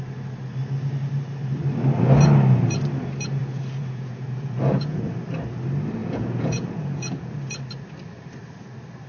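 A vehicle engine revving up and down under strain during a tow-strap recovery pull, heard from inside a car's cabin over a steady engine hum. The loudest rev comes about two and a half seconds in, with runs of sharp ticks around it and again later.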